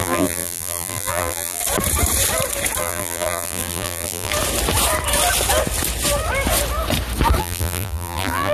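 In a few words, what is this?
dog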